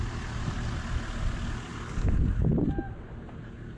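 Off-road 4x4's engine running at low speed, a steady low rumble with the noise of tyres on a dirt track. A short louder burst cuts in about two seconds in.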